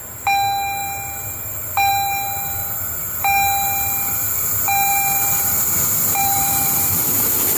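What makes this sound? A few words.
crossing bell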